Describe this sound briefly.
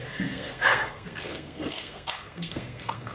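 Scattered clinks and crackles of crisp puri shells being poked open and handled over stainless steel plates and bowls, with a short click every so often.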